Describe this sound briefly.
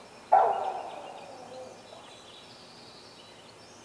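A series of short, sharp animal calls or barks.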